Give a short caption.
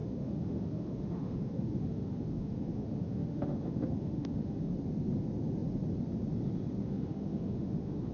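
Mount Etna's lava fountain erupting: a steady, deep rumble from the crater, with a few faint ticks on top.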